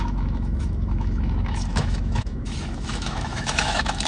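Steady low hum of a car interior, with light crackling and a couple of clicks as a fast-food burger is taken out and unwrapped from its paper.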